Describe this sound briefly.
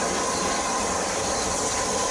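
Rebuilt Southern Railway Merchant Navy class 4-6-2 steam locomotive 35028 'Clan Line' running through at speed with its train, steam hiss and rolling noise growing louder as it approaches and passes.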